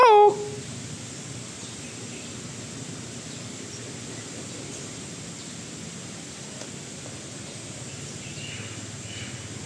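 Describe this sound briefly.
A man imitating a hornbill's call to coax the bird closer.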